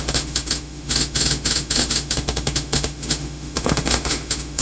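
Rapid clicking of buttons being pressed on a handheld remote, stepping through a TV channel list, with two louder single clicks near the end.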